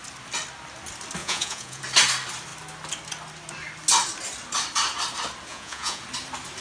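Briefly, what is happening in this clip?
Scattered light clicks, taps and scratches of toy poodle puppies and their mother shifting about on a plastic slatted crate floor.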